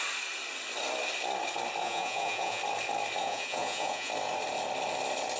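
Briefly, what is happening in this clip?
Champion 40cc two-stroke chainsaw engine running.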